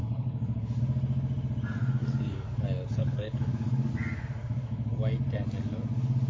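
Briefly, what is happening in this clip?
An engine running with a low, even rumble that swells and fades several times.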